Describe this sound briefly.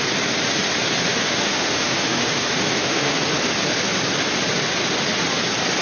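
Waterfall pouring onto rocks close by: a loud, steady rush of falling water.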